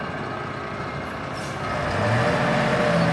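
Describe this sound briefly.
Several diesel fire engines pulling away one after another, their engines revving up and dropping back again and again as they shift through the gears.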